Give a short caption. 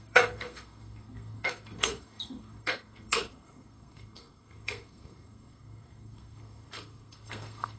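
Scattered clicks and knocks of a homemade Kydex press being handled and its clamp levers worked.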